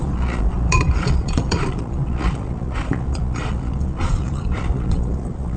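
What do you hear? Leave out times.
Close-up chewing and crunching of chocolate cereal in milk. Now and then a metal spoon clinks against the ceramic bowl with a short ring.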